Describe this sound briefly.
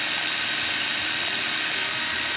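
Cordless drill spinning a small sanding drum against the metal of a brake pad to make a tight-fitting pad fit its caliper bracket.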